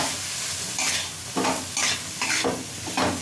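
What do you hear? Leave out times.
Metal spatula stirring and scraping in a metal kadai, tossing pieces of fried chicken with onion and capsicum, which sizzle in hot oil underneath.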